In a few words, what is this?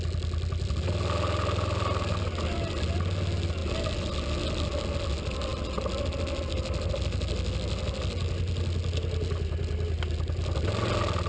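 ATV engine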